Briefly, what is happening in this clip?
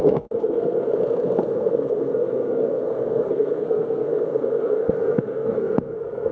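Highland stream water rushing over rocks, recorded with the camera underwater: a dull, muffled, steady rush.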